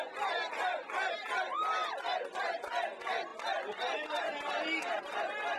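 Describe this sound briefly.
A crowd of political supporters cheering and shouting, many voices at once.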